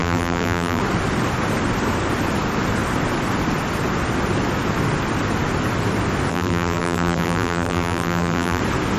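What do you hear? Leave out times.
Waterfall: a steady, deep rush of falling water.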